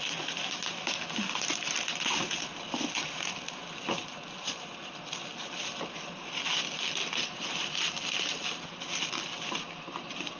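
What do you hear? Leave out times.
Bubble wrap crinkling and crackling as a wrapped package is handled and lifted out of a cardboard box, with irregular small clicks.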